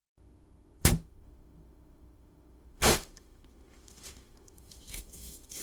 Sound effects > Objects / House appliances
sounds of watermelon meat being cut or stabbed with a knife. can work for as a bass or used for punching or kicking characters.
cut, stab, cutting, watermelon, kitchen, knife, food, slicing, slice